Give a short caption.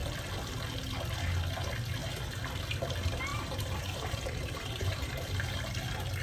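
Water running steadily, like a tap pouring.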